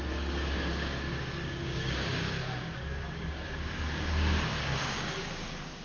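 Low steady rumble with a faint hiss, swelling a little about four and a half seconds in.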